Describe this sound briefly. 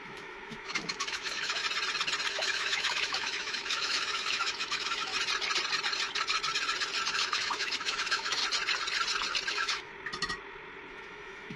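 Wire whisk beating mango purée in a pot.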